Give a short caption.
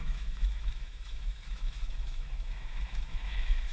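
Downhill mountain bike running fast down a dirt forest trail, heard from a GoPro on the bike or rider.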